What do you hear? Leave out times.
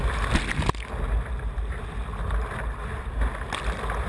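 Whitewater rushing and churning around a kayak, heard from a camera on the kayak's bow, with water splashing over the deck and a deep rumble buffeting the microphone.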